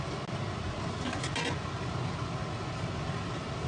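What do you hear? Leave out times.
Steady mechanical hum of a running kitchen appliance.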